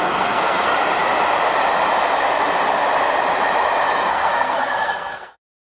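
Coaches of a steam-hauled passenger train rolling past at speed, a loud steady rush of wheel and rail noise. It fades as the last coach goes by and cuts off suddenly about five and a half seconds in.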